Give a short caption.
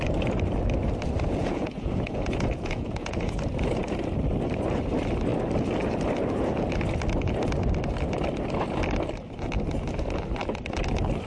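Orbea Rallon mountain bike descending a rocky, leaf-strewn trail at speed: tyres crunching and bumping over rocks and dry leaves, chain and parts rattling in a dense, continuous clatter, with wind noise on the microphone.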